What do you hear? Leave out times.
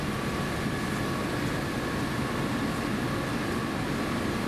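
Steady cabin noise inside an Airbus A350-900 in flight: the low roar of its Rolls-Royce Trent XWB engines and the airflow over the fuselage, with a faint steady whine above it and a few small clicks from the cabin fittings.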